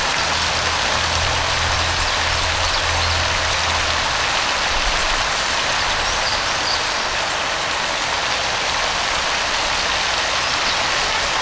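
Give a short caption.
Steady hiss of water through the whole stretch.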